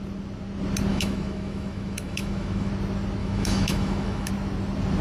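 Metal cigar lighter clicking as a cigar is lit: sharp clicks, mostly in pairs about a quarter-second apart, three times and then once more, over a low steady hum.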